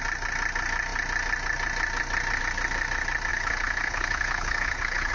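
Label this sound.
diesel engine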